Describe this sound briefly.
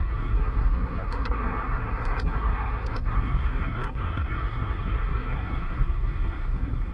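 President Lincoln II+ CB/10-metre transceiver playing band noise and static through its speaker while tuned across the 27 MHz band in sideband mode.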